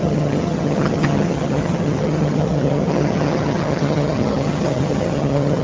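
Boat engines running at slow speed, a steady low drone, mixed with wind buffeting the microphone and choppy water.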